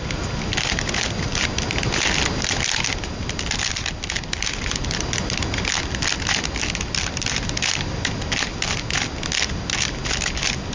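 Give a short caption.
Plastic Rubik's cube being turned by hand during a timed solve: quick, irregular clicking and scraping of the layers, in flurries of turns broken by short pauses.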